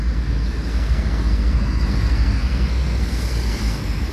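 Street ambience: a low rumble of traffic mixed with wind buffeting the microphone, swelling a little in the middle.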